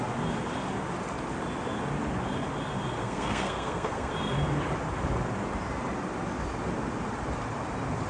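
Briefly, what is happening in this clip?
Steady background noise in a room, with faint, indistinct short sounds over it and no clear speech.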